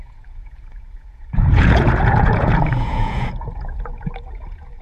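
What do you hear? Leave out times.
Scuba diver breathing underwater through a regulator.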